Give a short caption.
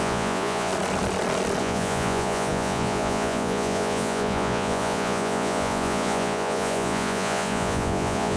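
Helicopter hovering close overhead on a long-line lift, its rotor and turbine running loud and steady.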